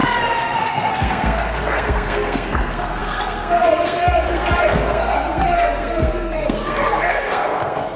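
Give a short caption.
A basketball being dribbled and bouncing on a hardwood gym floor during play, with several indistinct voices of players and spectators calling out throughout.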